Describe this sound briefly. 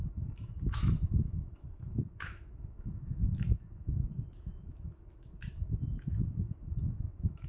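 Hands working at the stubborn inner seal of a plastic sandwich-spread bottle: continuous low rubbing and bumping, with several sharp clicks spread through.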